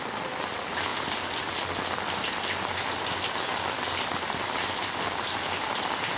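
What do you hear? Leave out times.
Heavy rain falling steadily onto flooded pavement and standing water.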